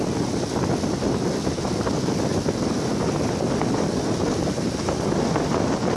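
Wind buffeting the microphone of a camera carried on a moving road bicycle: a steady, loud, low rumble.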